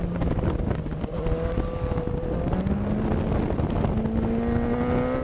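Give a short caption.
Yamaha FZ1's inline-four engine at track pace, its pitch climbing and falling with the throttle and breaking briefly at gear changes.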